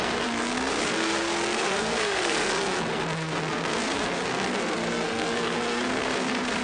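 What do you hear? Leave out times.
Traxxas Slash 2WD RC truck's brushed electric motor and drivetrain whining, heard from a camera riding on the truck, over a constant rough noise of its tyres on asphalt.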